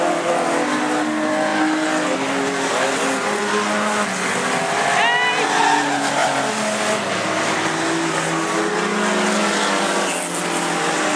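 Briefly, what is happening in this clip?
Several old stock cars racing round a dirt oval, their engines revving up and down at different pitches all together.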